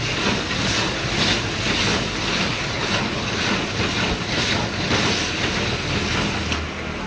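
Paneer Manchurian gravy sizzling and bubbling in a hot wok over a gas flame, with a steady low burner roar underneath. A ladle scrapes and stirs through the pan every half second or so.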